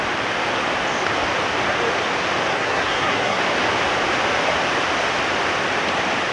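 Steady rush of a flooded river's fast, turbulent water.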